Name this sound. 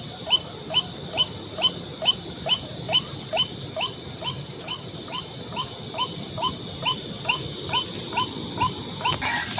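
animal call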